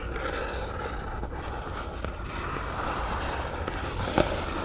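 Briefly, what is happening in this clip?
Fingernails scratching across a phone-case package.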